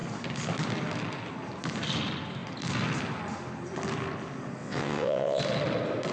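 Basketball bouncing on a hardwood gym floor in several separate thuds as it is dribbled, with players' voices in the echoing gym.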